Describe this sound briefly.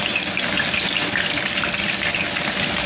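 Flour-dredged tilapia fillet sizzling in hot oil in a stainless steel skillet: a dense hiss full of small crackles and pops.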